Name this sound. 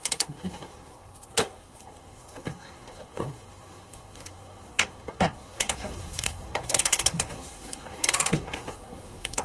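ratchet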